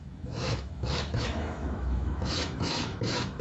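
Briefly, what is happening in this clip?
Spatula scraping relief paste across a plastic stencil, in short repeated strokes.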